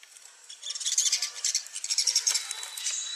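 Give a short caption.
House sparrows chirping in rapid, high-pitched spells.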